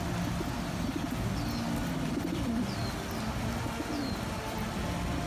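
Feral rock pigeons cooing, the low coos strongest about two seconds in. Short, high, falling chirps recur every second or so behind them.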